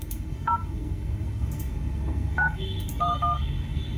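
HTC U11 phone dialer keypad playing touch-tone (DTMF) beeps as 911 is keyed in on the emergency dialer. One short beep comes about a second in, then three more near the end, the last two in quick succession, over a steady low background rumble.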